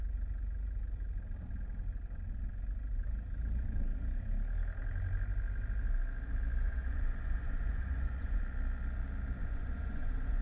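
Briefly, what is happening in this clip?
Four-wheel-drive vehicle driving along a rough dirt track: a steady low engine and road rumble with a steady higher whine above it.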